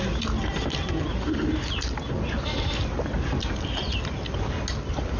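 Close-up eating sounds of two people eating rice and curry by hand from brass plates: chewing and mouth clicks, with fingers working the food on the plates. A short, high, falling call repeats about every two seconds.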